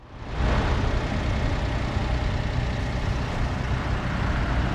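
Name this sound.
traffic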